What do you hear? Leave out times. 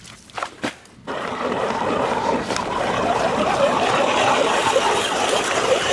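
Hand ice auger being cranked.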